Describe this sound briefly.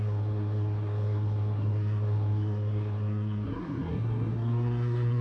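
Motorboat engine running at cruising speed over the rush of water from the hull and wake.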